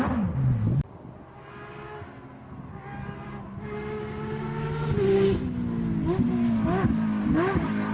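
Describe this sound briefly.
Porsche 997 GT3 rally cars' flat-six engines revving hard, their pitch climbing and dropping repeatedly as they shift through the gears.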